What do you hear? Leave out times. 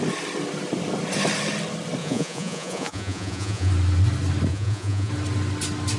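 Light scattered handling sounds.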